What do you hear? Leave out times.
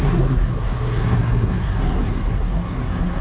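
Chevrolet Camaro engine driving through town, heard from inside the cabin.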